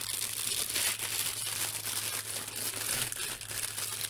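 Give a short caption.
Clear plastic bags of model-kit parts crinkling as they are handled and turned over: a continuous crackle of many small crinkles.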